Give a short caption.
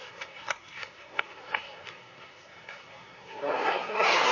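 A 2020 Ford Mustang GT's 5.0-litre V8 at full throttle launching off a drag-strip start line.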